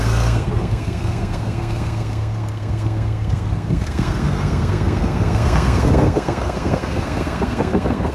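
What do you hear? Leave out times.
A brief TV-static transition effect with a steady tone.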